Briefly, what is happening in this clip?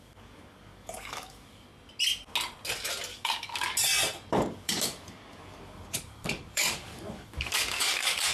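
Clinks and knocks of a bottle, jigger and steel cobbler shaker being handled and closed.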